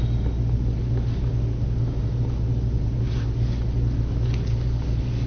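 Steady low rumbling hum with a few faint, brief rustles.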